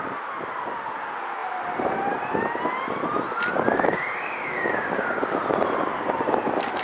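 Emergency vehicle siren in a slow wail. It falls in pitch, rises to a peak about halfway through and falls again, over a low background rumble.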